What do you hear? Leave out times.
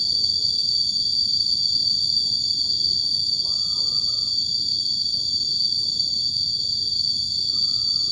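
Steady high-pitched chorus of insects in the forest at dusk, a continuous drone on several fixed pitches, with a few faint short chirps over it.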